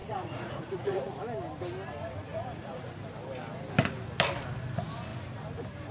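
Two sharp smacks of a volleyball about half a second apart, a serve being struck that fails to clear the net, over faint chatter of onlookers.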